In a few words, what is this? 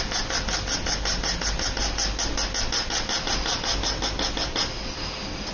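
pencil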